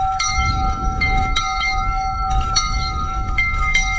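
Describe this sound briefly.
Post-mounted metal bell being rung over and over.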